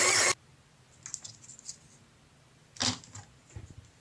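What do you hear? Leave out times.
A small LEGO Technic motorised mechanism running with a fast, even whir in three runs.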